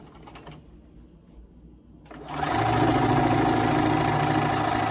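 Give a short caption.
Bernina computerized sewing machine stitching a seam in three runs.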